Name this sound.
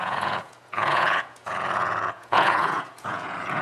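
dog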